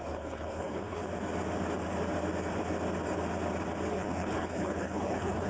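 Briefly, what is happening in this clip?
Caterpillar 320L excavator's diesel engine running, heard from inside the cab.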